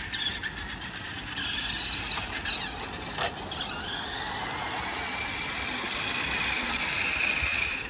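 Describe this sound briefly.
Nikko 1/5 scale radio-controlled motorcycle's electric motor whining, its pitch rising and falling repeatedly as the bike speeds up and slows, over a steady low rumble.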